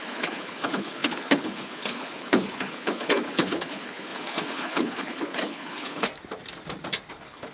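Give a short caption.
Rain pattering on a minivan, an even hiss full of irregular drop taps.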